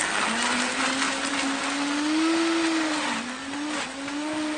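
Countertop blender starting up and blending mango and ice. The motor pitch climbs over the first couple of seconds, then dips and recovers twice as the load in the jar shifts.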